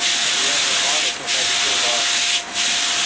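Pressurised backwash spray jets of a rotary drum filter hissing steadily against the turning mesh screens; the hiss dips briefly about three times, at even spacing.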